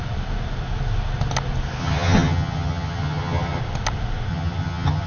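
Computer mouse clicks: a pair of sharp clicks about a second in and another pair about three and a half seconds in, with a soft thump between them and a faint tick near the end, over a low steady room hum.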